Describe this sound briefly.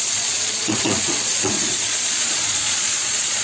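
Vegetables (broccoli, baby corn and sweet corn) sizzling in oil in a frying pan as they are stirred with a wooden spatula.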